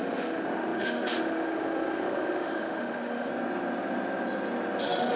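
Connecting-rod cap grinder running steadily with a motor hum and two light clicks about half a second in. Near the end, the grinding wheel starts cutting the parting face of a GM connecting rod cap, adding a hissing metal-grinding sound.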